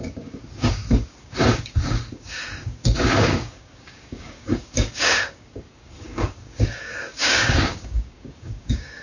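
Corner V-tool gouge cutting short strokes into wood: a string of faint scrapes, some brief and a few longer, with light clicks of the tool.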